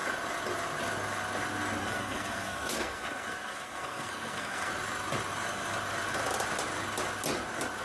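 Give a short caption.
Fire roller shutter being driven open by its electric motor.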